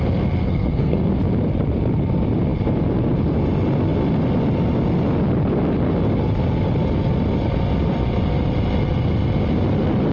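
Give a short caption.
Suzuki SV650's V-twin engine running steadily at road speed, heard under loud wind and tyre rush at a camera mounted beside the rear wheel.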